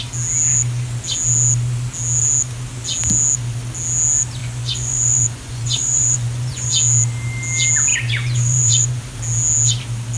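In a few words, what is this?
sparrow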